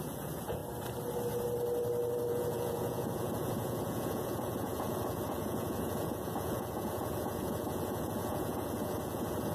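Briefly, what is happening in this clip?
Brastemp BWL11 top-load washing machine spinning its basket in the spin cycle after the wash, a steady mechanical running with a whining tone that comes and goes several times.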